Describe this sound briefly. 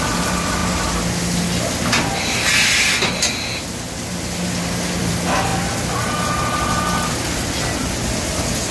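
2013 Doosan Puma MX1600ST CNC mill-turn lathe running a program, with the steady hiss of coolant spray.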